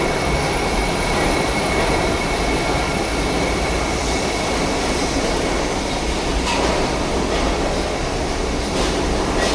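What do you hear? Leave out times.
New York City subway train rolling slowly through the station, with steady wheel-on-rail rumble.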